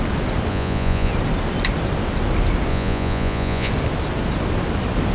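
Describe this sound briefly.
Steady low outdoor rumble of wind and handling noise.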